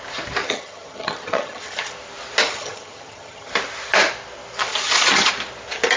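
Hard plastic parts of a Fisher-Price Sit-Me-Up floor seat being handled and pushed together: scattered light knocks and clicks, with one sharp click about four seconds in. Rustling comes in near the end.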